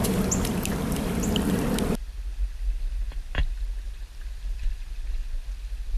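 Rustling in a pile of wet sticks and dead leaves at the creek's edge, with small sharp clicks and the shallow creek flowing. After an abrupt cut about two seconds in, it turns to a quieter low rumble with a faint trickle of water and a single click.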